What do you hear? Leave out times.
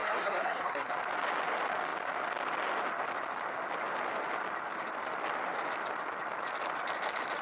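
Steady rushing noise of a recumbent cycle in motion.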